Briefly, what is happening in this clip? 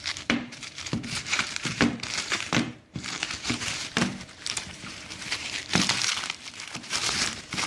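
Bubble-wrap mailer and clear plastic wrapping crinkling and rustling as hands handle and open them, in an irregular run of crackles with short pauses.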